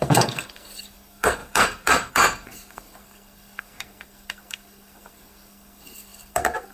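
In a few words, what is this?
hammer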